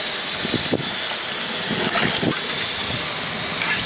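Steady hiss of a pan of fish gravy bubbling on a gas stove as coconut milk is poured in, with a few light ticks of a ladle stirring near the end.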